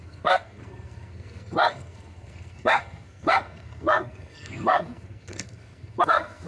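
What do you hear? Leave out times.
A dog barking repeatedly, about a dozen short, sharp barks at uneven intervals, some in quick pairs.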